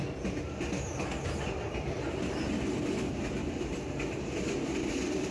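Passenger train running at speed, heard from inside the carriage: a steady rushing rumble with wheels clattering on the rails in irregular clicks. Near the end it cuts off and a steady tone begins.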